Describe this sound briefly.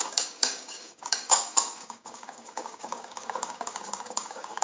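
Wire whisk beating thick besan dhokla batter in a glass bowl, the wires clicking and scraping against the glass in a quick, uneven rhythm. The batter is being beaten just after Eno fruit salt is added, to make it froth and rise.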